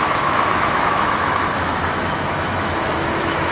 Chatelaine over the bridge, Chemin des Sports, Genève, Suisse - Train in Châtelaine
I am in the middle of the bridge. a train passes under my feet. I hear the construction workers. It is near noon and cars are driving across the bridge.
Rec with Zoom H2n an rework.
12 January 2021, 11:46